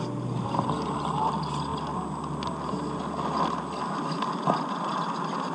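Brushed 55-turn electric motor and gearbox of a 1/10-scale Traxxas TRX-4 Sport crawler whining at crawling speed, with about four sharp clacks as its tyres and chassis knock against rocks.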